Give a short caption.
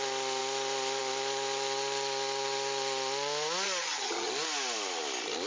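Dolmar PS-32 two-stroke chainsaw with a 16-inch bar and chain, cutting into a log. After a few quick throttle blips it settles to a steady, loaded engine note in the wood.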